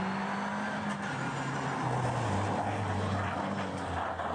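Peugeot 207 rally car passing at speed through a wet corner, its engine note dropping in steps as it goes by and away, over a strong hiss of tyres on the wet road.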